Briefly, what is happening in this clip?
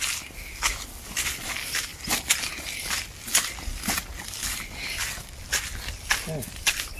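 Footsteps of people walking on a dirt track through long grass, an uneven run of soft crunches and scuffs that goes on throughout.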